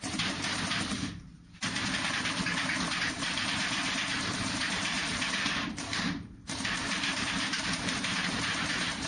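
Smart Parts Vision Impulse electropneumatic paintball marker firing rapidly in three strings: a short one, then two of several seconds each, with brief pauses between. The balls splatter on the metal garage roller door.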